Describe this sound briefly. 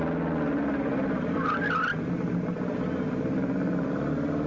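Open touring car's engine running quietly.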